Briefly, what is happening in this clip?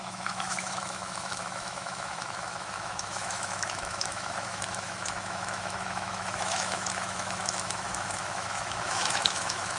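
Raw papaya and gram flour koftas deep-frying in hot oil in a pan: a steady sizzle full of small crackling pops.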